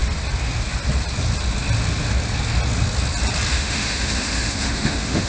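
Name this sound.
train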